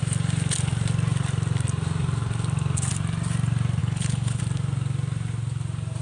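A steady low hum that eases a little near the end, with a few faint crackles and scrapes as a young macaque handles leaves and string on the ground.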